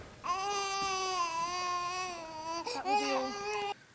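A baby crying, heard quietly from a TV episode's soundtrack: one long, steady wail for about two and a half seconds, then a shorter cry.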